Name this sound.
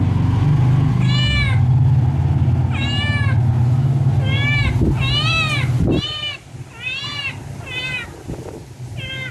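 kitten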